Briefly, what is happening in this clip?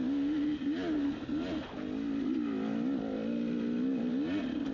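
Hard enduro dirt bike engine revving up and down in constant quick bursts of throttle as the rider works the bike up a technical climb.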